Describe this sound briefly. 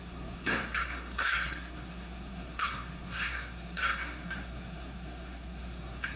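A handful of light, scattered metallic clicks and clinks from the rebuilt Corvette steering gearbox being handled as its turning resistance is rechecked with a spring scale, over a faint steady hum.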